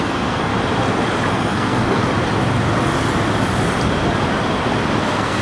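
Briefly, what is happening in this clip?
Steady urban road traffic: a continuous low rumble of passing vehicles, with faint voices.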